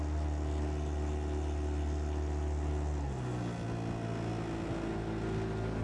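Outboard motor of a coaching launch running steadily underway; the engine note shifts to a different pitch about three and a half seconds in.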